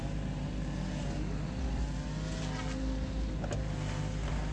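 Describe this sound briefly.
New Holland Kobelco E 50.2 mini excavator's diesel engine running steadily under load, its hydraulics whining with a pitch that wavers up and down as the boom and bucket move. Scattered short knocks and scrapes as the bucket digs wet silt out of the ditch.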